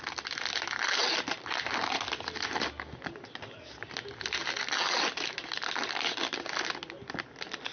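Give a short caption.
Foil Upper Deck hockey card packs being torn open and their wrappers crinkled, one pack after another.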